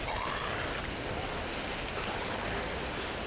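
Wind rushing over the microphone, a steady noise that cuts off abruptly with a click near the end.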